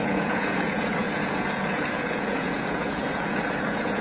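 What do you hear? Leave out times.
Stand mixer's motor running steadily at speed 2 as its beater works flour into a bread dough.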